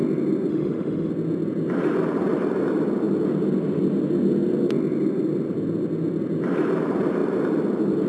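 A steady, muffled rumble with little treble, without pauses or distinct hits.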